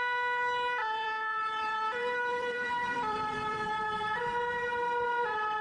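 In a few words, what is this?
siren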